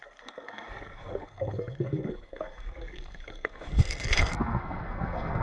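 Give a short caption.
Water heard from an underwater camera: a muffled, uneven wash of water movement and bubbling as swimmers kick along the sandy bottom.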